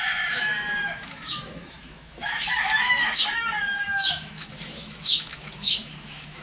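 Roosters crowing twice: one long crow at the start and another about two and a half seconds in, with a few short high chirps between.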